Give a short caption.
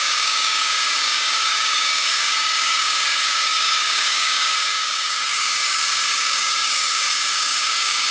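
Milling machine running and cutting a steel plate clamped to its table: a steady, high-pitched cutting noise with a constant whine.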